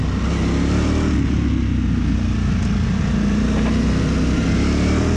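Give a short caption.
Ducati Streetfighter V4's V4 engine, held in first gear, revving up and down over and over as the motorcycle accelerates out of tight corners and eases off into the next ones.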